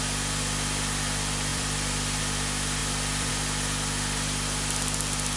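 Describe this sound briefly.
Steady hiss with a low, even hum underneath: the background noise of the room and recording, with no speech.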